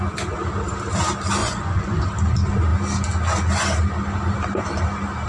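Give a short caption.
Cleaver cutting raw chicken on a wooden cutting board.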